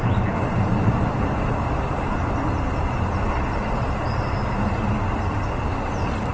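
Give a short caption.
Steady outdoor ambience: a low rumble with hiss over it and a few faint, short high chirps.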